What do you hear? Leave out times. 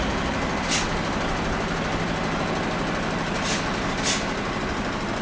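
Heavy truck engine idling steadily, with four short hisses of released air.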